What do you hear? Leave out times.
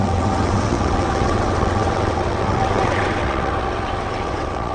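BNSF diesel freight train rolling past and away: engine rumble and wheels on the rails, with a steady high ringing tone over it, slowly fading.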